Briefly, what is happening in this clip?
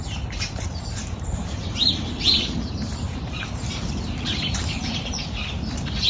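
Small birds chirping over and over.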